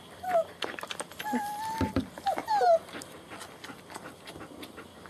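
Young German Shepherd puppies whimpering: several short, high whines, some falling in pitch and one held a little longer, clustered between about half a second and three seconds in.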